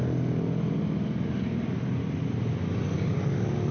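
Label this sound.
motor vehicle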